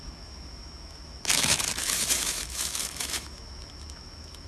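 Thin plastic bags crinkling for about two seconds, starting about one and a half seconds in, as bakery bread in them is handled. A faint steady high-pitched whine and low hum sit underneath.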